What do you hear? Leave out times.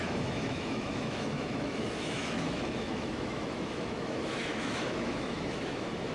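Freight train rolling past, its wagons running steadily with the repeated clickety-clack of wheels over rail joints.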